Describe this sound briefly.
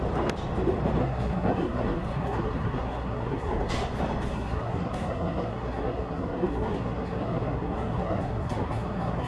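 Diesel train on the Kitakami Line.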